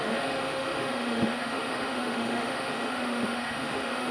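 OKK MCV-500 machining centre spindle running counterclockwise: a steady motor hum with a slight waver about once a second, typical of the drive hunting for its set speed in this direction, as the owner describes.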